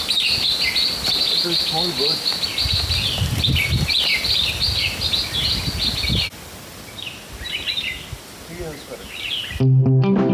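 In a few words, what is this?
birds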